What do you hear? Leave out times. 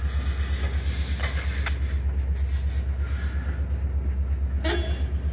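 Diesel locomotive engine running with a steady low rumbling throb. A few short knocks come through over it, the loudest.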